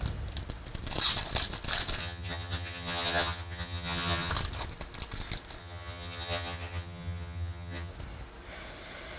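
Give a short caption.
Foil wrapper of a Bowman baseball card pack being torn open and crinkled by hand.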